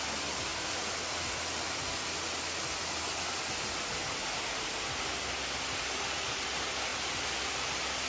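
Waterfall rushing steadily, water pouring down layered rock ledges into a pool.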